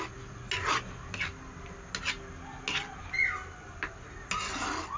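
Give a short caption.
A ladle stirring sauce in a metal frying pan, clinking and scraping against the pan in irregular knocks.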